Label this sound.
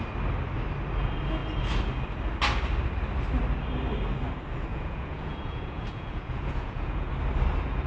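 traffic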